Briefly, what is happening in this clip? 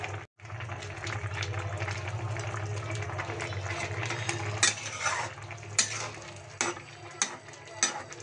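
Teasel gourd and fish curry simmering in a pan while a metal spatula stirs it, with a steady low hum underneath.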